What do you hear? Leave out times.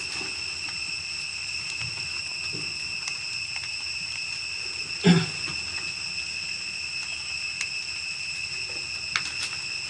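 A steady, high-pitched insect drone that holds one pitch.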